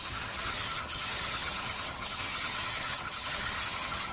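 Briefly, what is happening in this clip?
Compressed-air spray gun spraying finish onto carved wood in repeated bursts of hiss. The hiss breaks off for a moment each time the trigger is let go.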